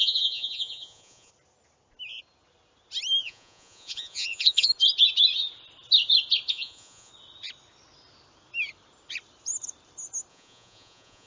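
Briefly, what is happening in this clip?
Small birds chirping and calling.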